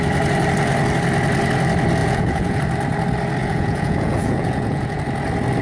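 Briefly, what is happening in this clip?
Golfstream (Parsun) T8 two-stroke 8 hp outboard motor running as the inflatable boat pulls away at low speed, with a steady engine note.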